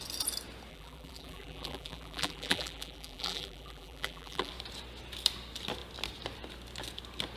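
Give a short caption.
Metal binder clips snapping onto the rim of a thin plastic tray over a mesh screen, with scattered clicks and light plastic rattling as the tray is handled.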